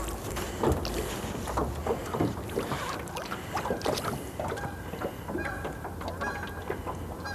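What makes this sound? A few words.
goose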